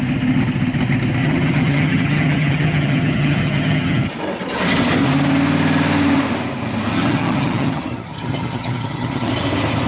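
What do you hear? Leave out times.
Classic Ford Mustang V8 engines, a 1970 Boss 302 and a 1969 Mach 1 390 big block, idling.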